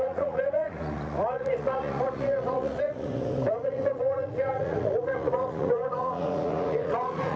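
Bilcross stock cars racing through a bend on a gravel track, their engines running steadily under power. An announcer's commentary over a loudspeaker runs on top.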